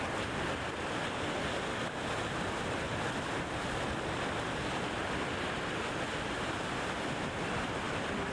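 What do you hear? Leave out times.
Ocean surf breaking against jetty rocks, with wind on the microphone: a loud, steady rush.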